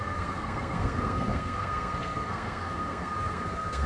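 Motorboat engine running steadily underway: a steady high-pitched whine over a low rumble.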